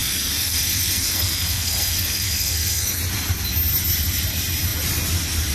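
Double-stack intermodal freight train's well cars rolling past, a steady low rumble of steel wheels on rail with a high hiss over it.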